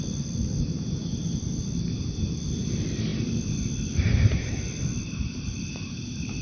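Steady high chirring of crickets and other night insects, under low rustling and handling noise, with a brief low thump a little before the middle as the caught quail is handled.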